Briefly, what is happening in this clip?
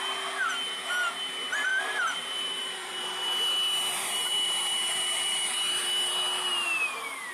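Vacuum cleaner motor running with a steady high whine.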